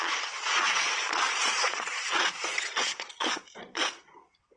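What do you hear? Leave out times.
Crunchy shaved ice coated in matcha tea powder being bitten and chewed in big mouthfuls, close to the microphone.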